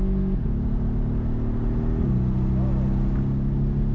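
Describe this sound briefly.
Porsche 718 GTS engine heard from inside the cabin, accelerating hard through the gears: its pitch climbs and drops back at each upshift.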